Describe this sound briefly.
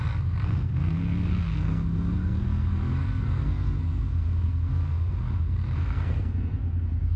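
ATV engine running under varying throttle.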